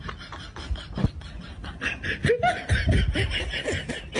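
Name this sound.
laughter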